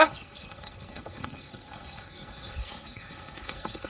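A pair of yoked bullocks pulling a wooden plough through soil, with faint scattered clicks and knocks. A short, loud, pitched call sounds once about a quarter second in.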